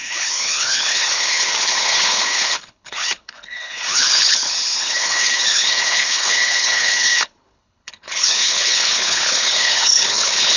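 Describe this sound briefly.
Cordless drill boring holes through a steel machete tang: several runs of a steady whine, each rising in pitch as the drill spins up and stopping between holes.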